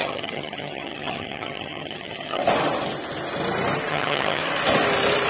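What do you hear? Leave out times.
Farm tractor's diesel engine running steadily while its hydraulic tipping trolley lifts to dump a load of soil.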